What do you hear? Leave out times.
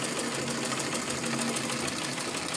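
Butterfly treadle sewing machine running, set going by hand at the balance wheel and kept going by pedalling the treadle.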